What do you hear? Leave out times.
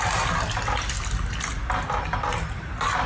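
Metal ladle stirring a stainless steel pot of soup: irregular sloshing and swishing of the broth.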